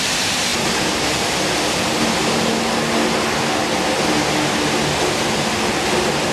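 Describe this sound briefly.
Steady rushing noise of an LCAC hovercraft running over the sea: its shrouded fans, air cushion and spray.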